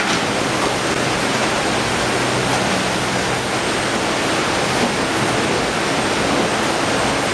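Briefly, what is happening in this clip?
Fish-processing line.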